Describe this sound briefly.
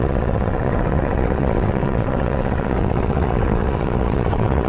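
Engine of a small wooden fishing boat running steadily under way.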